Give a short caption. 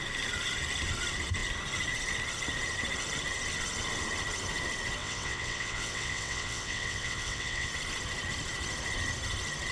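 Ryobi Virtus spinning reel winding in line at an even pace during a lure retrieve.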